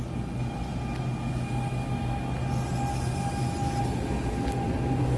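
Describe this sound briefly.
NJ Transit Arrow III electric multiple-unit train running past close by, with a steady electric hum and a faint high whine.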